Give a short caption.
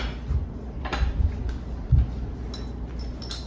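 Scattered metallic clicks and clinks from a lap-belt bracket and bolt being fitted at the base of a car seat, with a few dull thumps.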